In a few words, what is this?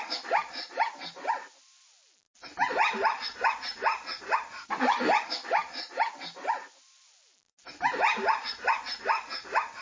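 zebra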